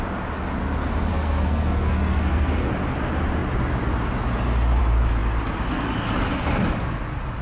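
Road traffic: cars passing on a street, a steady low rumble of engines and tyres that swells and fades, with a single sharp knock near the end.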